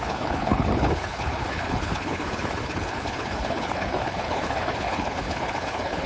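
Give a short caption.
Trains at a station platform: a steady low rumble.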